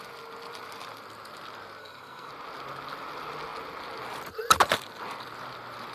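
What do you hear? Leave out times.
Onewheel GT ridden with a microphone inside its rail: the hub motor's whine rises and falls with speed over the rumble of the tyre.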